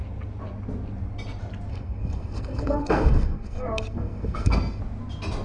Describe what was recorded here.
Inside the cafeteria in Baltimarket(Baltijaam). Sounds of myself and other customers eating. (jaak sova)